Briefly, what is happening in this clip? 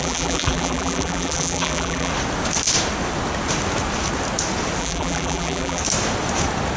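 Footsteps crunching in snow, a few irregular crunches rather than a steady pace.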